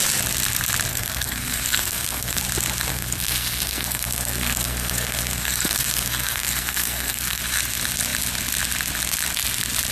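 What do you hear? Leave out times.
Vegetables sizzling and frying on a hot flat stone over campfire embers, a steady hiss full of small pops and crackles.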